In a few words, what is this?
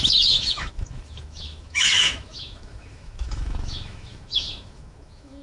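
songbird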